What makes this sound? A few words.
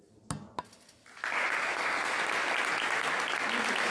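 applause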